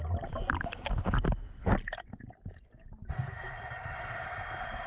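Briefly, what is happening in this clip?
Scuba diver going under.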